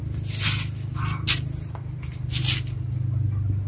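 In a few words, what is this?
rooster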